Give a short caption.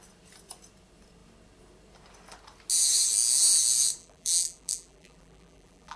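Small metal parts clicking and clinking as the wrist-mounted reel brace of a fishing slingshot and its small fittings are handled and adjusted on a wooden table.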